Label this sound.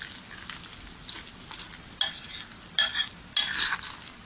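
spoon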